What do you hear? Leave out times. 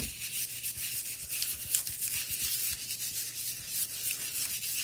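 Sponge paint dauber rubbing and scrubbing paint through a plastic stencil onto paper: a quiet, steady scratchy rubbing.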